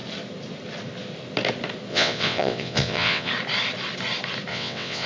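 A few light knocks, then a whiteboard eraser rubbing back and forth across a whiteboard in a steady scrubbing.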